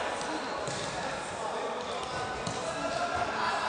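Futsal ball thudding on a hard indoor court as it is kicked and dribbled, with voices calling out, all echoing in a large sports hall.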